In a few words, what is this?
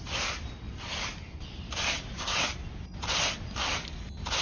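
sand scraping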